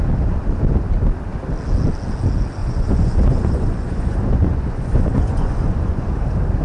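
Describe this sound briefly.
Wind buffeting the microphone: a loud, rough low rumble that rises and falls without a break.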